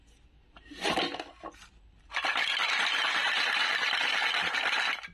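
Wooden and plastic toy food pieces rattling against each other in a plastic basket as it is shaken: a short clatter about half a second in, then a steady rattle for about three seconds, and a sharp click near the end.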